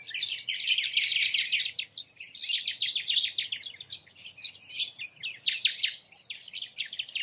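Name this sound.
birds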